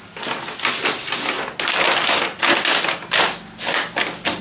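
Kraft paper shopping bag rustling and crinkling as it is handled, turned over and smoothed flat by hand, in a run of quick crackles.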